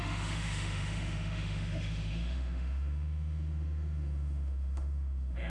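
Highly modified turbocharged Toyota Supra's inline-six idling, heard from inside the cabin; about two seconds in its note drops to a deeper, louder drone.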